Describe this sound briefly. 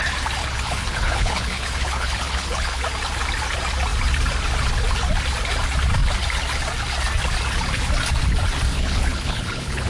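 Shallow brook running over rocks, a steady babble of flowing water.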